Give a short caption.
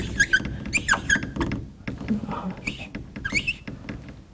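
Dry-erase marker squeaking on a whiteboard as numbers are written, a few short high squeaks at a time with gaps between the strokes.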